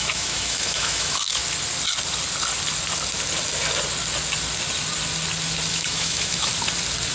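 Pork sizzling on a charcoal-heated moo kratha dome grill pan, with small clicks of chopsticks and two short crunchy bursts of eating about one and a half seconds in.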